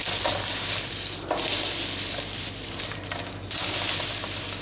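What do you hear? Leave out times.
Crisp, freshly baked phyllo pastry squares being stirred and turned on a metal sheet pan.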